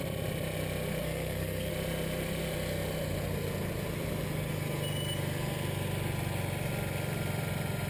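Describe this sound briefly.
An engine running steadily.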